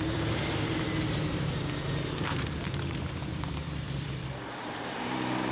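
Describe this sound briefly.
Alfa Romeo Giulia Quadrifoglio's 2.9-litre twin-turbo V6 exhaust under hard acceleration, loud throughout.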